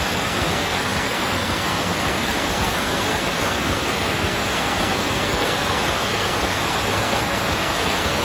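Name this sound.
rushing noise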